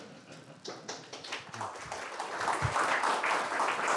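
Audience applauding, faint at first and growing steadily louder from about a second in.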